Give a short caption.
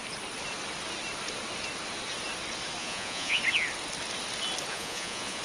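Birds chirping.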